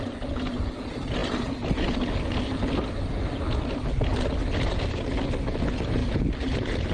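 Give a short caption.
Mountain bike descending a rough dirt trail at speed: tyres rolling over dirt and rock, with steady knocks and rattles from the bike over bumps and wind on the microphone.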